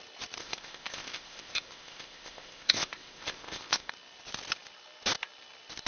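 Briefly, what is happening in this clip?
Paper stencils, a straight edge and tape being handled on a workbench.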